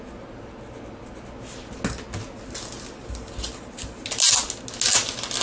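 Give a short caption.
Trading card packaging being handled and opened by hand: a run of short crinkling and tearing noises.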